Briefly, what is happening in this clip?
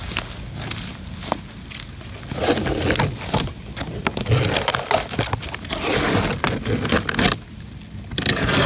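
Plastic sheeting and dry vegetation rustling and crackling as a perforated plastic sheet is handled and lifted off the ground.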